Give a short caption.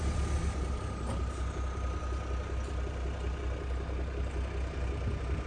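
A large engine running steadily with an even low throb, with a few short knocks.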